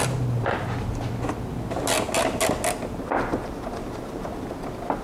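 Scattered light clicks and taps of a screwdriver backing T20 screws out of a plastic air-intake duct, with a quick run of four clicks about one and a half seconds in.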